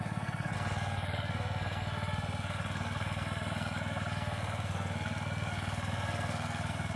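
Small single-axle walk-behind power tiller's engine running steadily as its rotary blades till the soil, a fast even pulsing, with a slight change in the sound about half a second in.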